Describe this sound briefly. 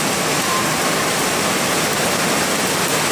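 Heavy storm rain with wind: a steady rushing hiss that grows gradually louder.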